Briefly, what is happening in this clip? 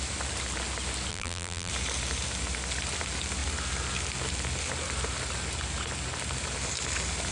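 Pork sizzling on a mu kratha grill-pan over a charcoal stove: a steady crackling hiss with scattered small clicks.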